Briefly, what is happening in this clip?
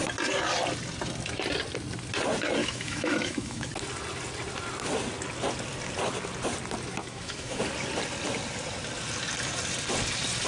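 A long metal spatula scraping and stirring thick khichuri in a heavy metal pot over a wood fire.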